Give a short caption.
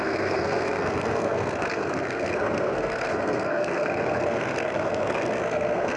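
A steady vehicle engine drone, even and unbroken, with a constant hum running under the noise.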